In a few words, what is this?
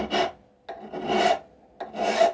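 file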